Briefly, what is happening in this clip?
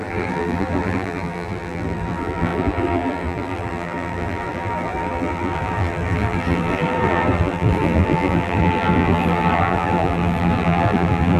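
Boeing 777-300ER's twin GE90 turbofans running at takeoff thrust during the takeoff roll. A steady rumble with a thin whine in it grows gradually louder as the jet accelerates down the runway.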